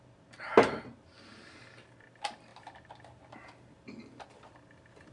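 Desk handling noises: one loud sharp knock about half a second in, a short hiss just after it, then a sharp click and scattered light clicks and taps.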